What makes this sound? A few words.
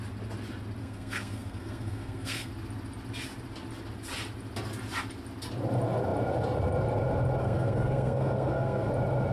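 electric motor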